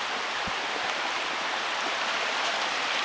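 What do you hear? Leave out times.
Shallow, rocky creek running over stones.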